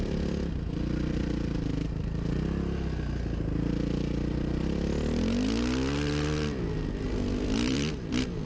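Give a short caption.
2005 Suzuki RM-Z 450's single-cylinder four-stroke engine being ridden hard, its pitch climbing and dropping again and again as the throttle is opened and shut through the gears, over a steady rushing hiss.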